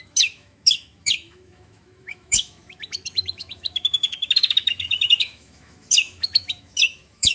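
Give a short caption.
Caged kacial songbird singing.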